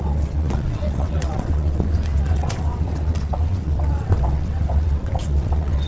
cologne, main station, hall
recorded june 6, 2008.- project: "hasenbrot - a private sound diary"